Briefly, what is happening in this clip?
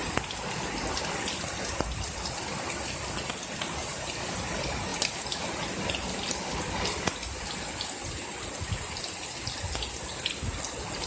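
Heavy rain pouring down steadily in a storm, with scattered sharp ticks.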